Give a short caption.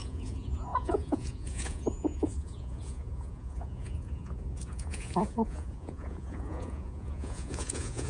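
Hens dust bathing, giving soft scattered clucks among short scratchy bursts of dirt being tossed.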